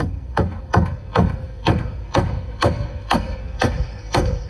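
A hammer striking wood in a steady run of blows, about two a second, eleven in a row, the first couple lighter.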